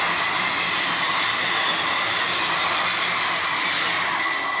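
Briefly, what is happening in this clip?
Passenger coaches of an express train passing at speed.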